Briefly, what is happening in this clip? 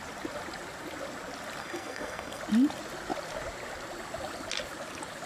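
Shallow creek water flowing steadily over stones.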